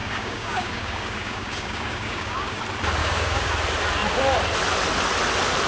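Steady rush of flowing floodwater, louder from about two and a half seconds in, with faint voices calling in the background.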